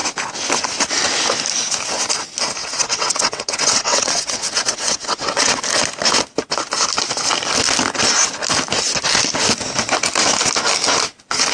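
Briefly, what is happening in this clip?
Hands handling a cardboard trading-card box and the gold foil card packs inside it: irregular rustling, crinkling and small clicks of packaging, louder in a few stretches.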